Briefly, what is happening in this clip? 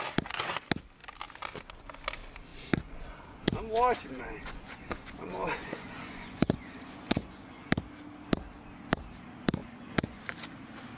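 A rubber mallet tapping a concrete landscape block to bed it level in a dry concrete-mix base.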